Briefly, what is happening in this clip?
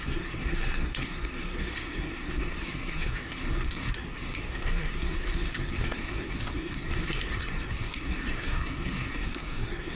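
Mountain bike descending a dirt trail: steady rumble of the tyres over the ground.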